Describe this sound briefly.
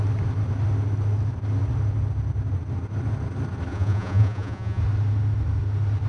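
Cabin noise of a De Havilland Canada Dash 8-400 turboprop during landing: the steady, loud drone of its Pratt & Whitney PW150A engines and six-bladed propellers heard from beside the engine.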